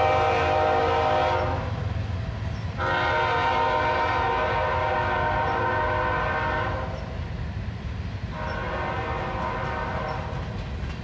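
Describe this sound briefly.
CSX diesel freight locomotives pulling hard under load, their low engine rumble building, with the multi-chime air horn sounded in four blasts, three long and the last shorter.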